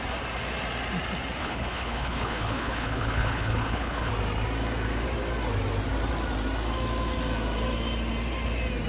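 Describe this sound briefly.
Heavy diesel engine of earth-moving machinery running, its revs shifting several times.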